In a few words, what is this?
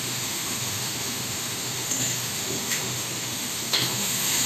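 stir-frying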